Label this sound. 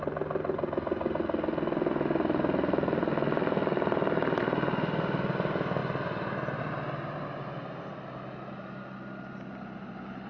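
helicopter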